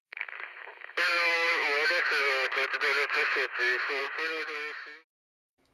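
A person's voice, with a short stretch of speech at the start, then steadier talk or singing for about four seconds that stops about a second before the end.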